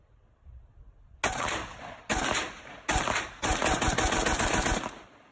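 AK-47 rifle in 7.62×39 firing four rapid strings of shots, starting about a second in, the last one the longest at over a second.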